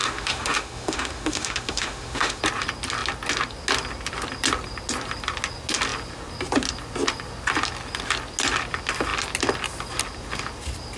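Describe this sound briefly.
A spoon clinking and scraping against a bowl as chopped shallots are tipped into a pan, in many sharp separate clicks.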